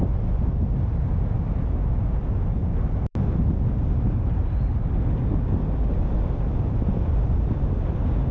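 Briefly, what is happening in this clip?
Steady low rumble of wind and road noise from a moving car.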